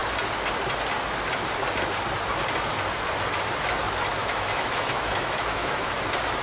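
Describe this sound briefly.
Steady rain falling in a forest: a dense, even patter of countless drops that does not let up.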